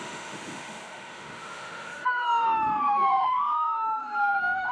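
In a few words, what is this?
siren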